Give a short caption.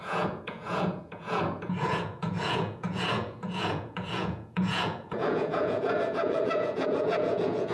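Hand file rasping on metal: a few separate scrapes.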